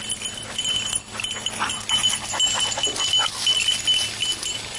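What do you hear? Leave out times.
Hunting dog working through dry scrub.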